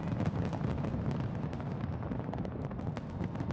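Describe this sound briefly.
Aerial fireworks display: a continuous, dense barrage of shell bursts and crackling, with no pause.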